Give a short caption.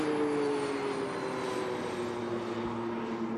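Mercedes-AMG One's turbocharged 1.6-litre V6 engine driving past at speed.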